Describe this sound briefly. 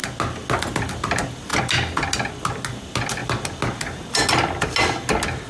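Corn kernels frying in a hot pan, crackling and popping in quick irregular clicks, with a spoon now and then scraping the pan.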